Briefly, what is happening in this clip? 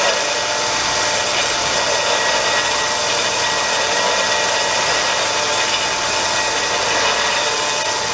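Belt grinder grinding a piece of 1084 high-carbon steel against its contact wheel: a steady grinding hiss over a steady motor whine.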